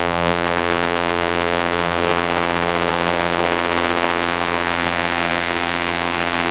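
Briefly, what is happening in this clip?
Fast river water rushing and splashing over rocks.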